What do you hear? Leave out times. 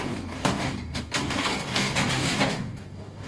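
Steel filing-cabinet drawers pulled out and pushed shut again and again on their metal slide rails, each run a rumbling slide with knocks as the drawer stops.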